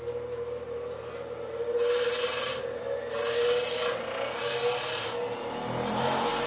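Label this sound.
grinder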